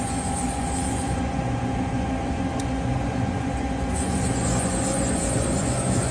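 Mori Seiki ZL-35MC CNC lathe running with a steady mechanical hum and a few held tones. A high hiss drops away early and comes back about four seconds in.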